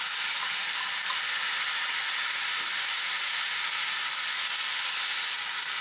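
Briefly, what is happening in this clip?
Thin slices of beef (eye of round) sizzling steadily as they fry in a nonstick frying pan with chopped onion. A few light knocks come first.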